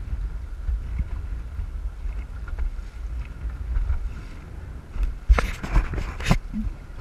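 Dragon boat paddles dipping and splashing in the water alongside the boat, over a low steady rumble of wind and water on the microphone. A quick run of sharper splashes and knocks comes about five to six seconds in.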